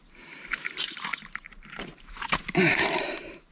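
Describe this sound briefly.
Close rustling and crunching as a caught largemouth bass is held and unhooked by hand, coming in three louder bouts.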